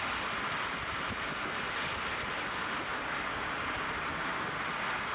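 Loud, steady road noise inside a moving vehicle: engine and tyres running at speed without a break.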